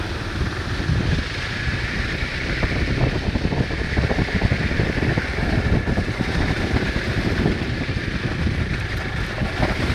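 Hero Xpulse 200 motorcycle's single-cylinder engine running as it rides a rough off-road trail, the sound uneven with small jolts from the bumpy ground, with wind buffeting the microphone.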